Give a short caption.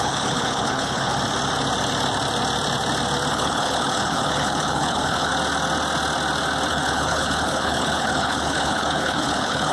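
Tractor engine running steadily while powering a tractor-mounted Parazzini boom sprayer that is spraying.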